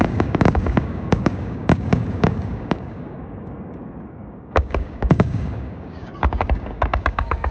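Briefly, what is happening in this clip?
Fireworks display: rapid volleys of bangs and crackling from aerial shells.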